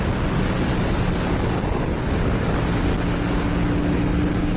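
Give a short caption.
Aprilia RS 457 parallel-twin engine running at high revs in sixth gear on a top-speed run, under heavy wind rush.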